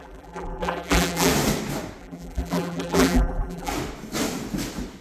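Handling noise: an irregular run of rustling, scraping bursts and thumps, the loudest thump about three seconds in.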